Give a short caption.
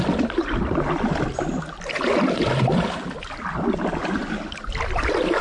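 Kayak paddle strokes.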